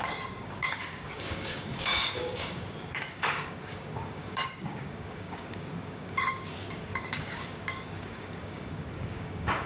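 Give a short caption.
Utensils clinking and tapping against plates and serving dishes as a dish is plated and garnished: about eight separate short clinks with a brief ring, spread unevenly.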